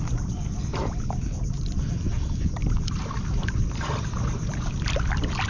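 Water sloshing around a person wading chest-deep while working a wooden stake down into the bottom, with scattered small splashes. A steady low rumble of wind on the microphone runs underneath.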